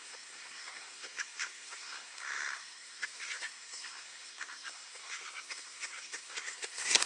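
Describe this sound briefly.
Mallard ducks feeding from a plastic tub of cracked corn and seed.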